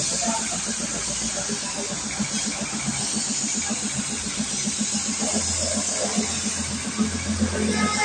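Gravity-feed compressed-air spray gun hissing steadily as it sprays paint onto a car body, with a low, rapid, even pulsing underneath.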